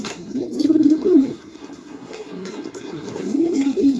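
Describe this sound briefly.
Domestic pigeons cooing, with repeated low, overlapping coos running on throughout.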